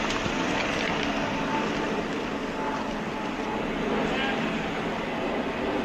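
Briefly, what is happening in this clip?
Steady outdoor street noise with faint distant voices in it.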